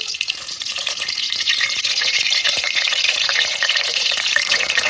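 Eggs frying in hot oil in a pan: a steady sizzle full of small crackles, which grows louder over the first couple of seconds and then holds.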